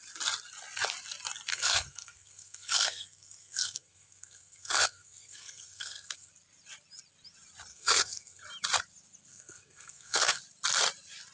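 Hand sickle cutting through bunches of green berseem fodder stalks: a series of short, crisp crunches at irregular intervals, with two close together near the end.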